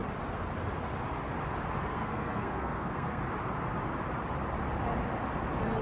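Steady, unbroken urban background noise at a London Underground ticket machine: a continuous low rumble with hiss above it, and no single event standing out.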